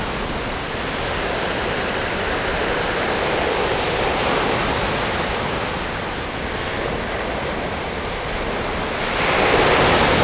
崇德村, Sioulin Township - Sound of the waves
Sound of the waves, The weather is very hot
Zoom H6 MS+Rode NT4